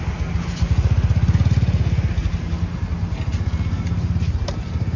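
Small engine running with a steady, fast low chugging pulse, with a sharp click near the end.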